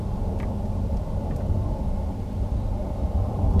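Steady low background rumble, with a few faint clicks.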